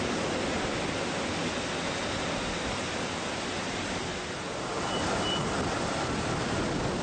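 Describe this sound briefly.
Steady rushing of a whitewater mountain stream tumbling over rocks.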